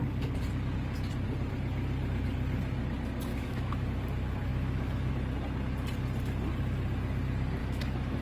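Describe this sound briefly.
Small motorboat's engine running at a steady cruising speed, a low even drone with water washing past the hull.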